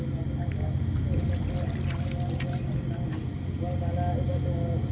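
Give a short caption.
A steady low mechanical drone, such as ship engines or generators running in a harbour, with faint distant voices drifting over it and a few light clicks.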